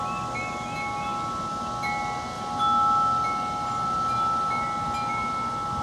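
Wind chimes ringing: several long tones at different pitches sound together and fade slowly, with a louder strike about two and a half seconds in.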